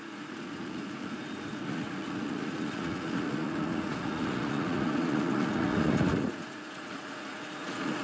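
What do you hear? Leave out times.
New Holland tractor engine running steadily under load while pulling a working New Holland BB940 large square baler through a hay windrow.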